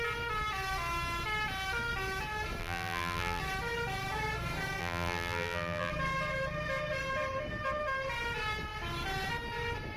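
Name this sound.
bus horn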